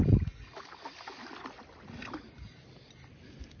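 A gust of wind on the microphone at the start, then faint water splashing and a few small clicks as a hooked bass is reeled in on light line.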